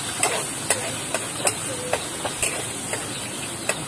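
Garlic and onion sizzling in hot cooking oil in a wok, with a metal spatula clinking against the pan every half second or so as it stirs.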